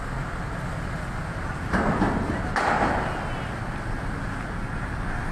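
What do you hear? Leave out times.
Steady low rumble and harbour noise around a large ship pressed against the quay.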